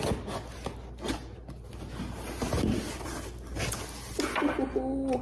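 Packing tape on a cardboard box being cut with a small blade and pulled apart, giving scraping, rubbing and ripping noises, with one sharp knock about three seconds in.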